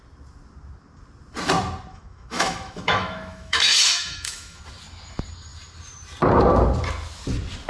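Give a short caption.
Knocks and clatters of 2x4 lumber, a tape measure and a metal speed square being handled on a concrete floor.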